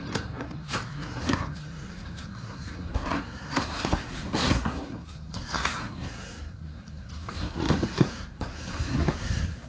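Pages of a large hardcover picture book being turned and smoothed down by hand: a string of irregular paper rustles and swishes, over a faint steady low hum.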